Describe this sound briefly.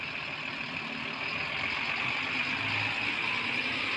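BharatBenz tipper truck's diesel engine running as the truck drives off slowly.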